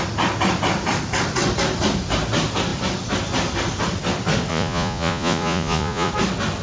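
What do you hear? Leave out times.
Darjeeling Himalayan Railway narrow-gauge steam locomotive.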